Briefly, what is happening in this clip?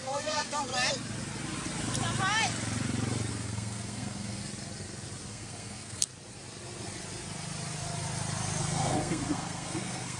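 People talking intermittently in the background over a steady low rumble of passing road traffic.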